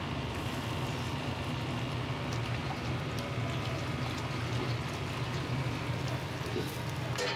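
Chinese restaurant kitchen noise: a steady low roar with a watery hiss running over it, and a sharp clink near the end.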